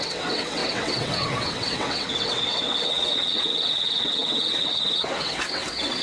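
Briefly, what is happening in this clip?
Crickets chirping.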